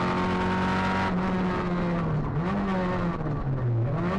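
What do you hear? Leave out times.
Opel Astra rally car's engine under hard acceleration, heard from inside the cabin.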